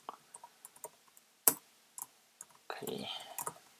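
Computer keyboard keys clicking in a short, irregular run of typing, with one sharper, louder keystroke a little before halfway.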